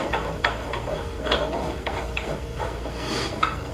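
Light, irregular metal clicks and taps as small screws and the stepper-motor mounting plate are handled and fitted on an aluminium CNC router Z-axis carriage.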